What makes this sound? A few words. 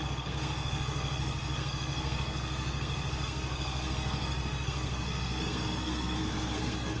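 tractor engine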